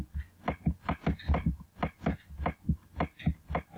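A run of short sharp clicks, about five a second and unevenly spaced: computer mouse button clicks, each click laying down one dash of a dashed line being drawn on screen.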